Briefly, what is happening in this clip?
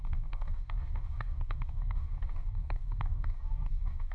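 Steady low rumble of a small vehicle riding slowly over grass, with irregular rattling and clicking and the rush of air against the low-mounted camera's microphone.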